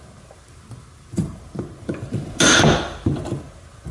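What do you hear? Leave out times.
Side cutters snipping off the protruding ends of metal plastic-repair staples.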